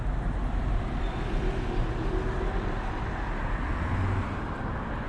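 City street traffic: a motor vehicle passing, its noise swelling early and easing off near the end.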